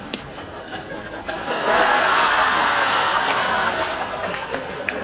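Studio audience laughing: the laughter swells up about two seconds in, holds, then dies away.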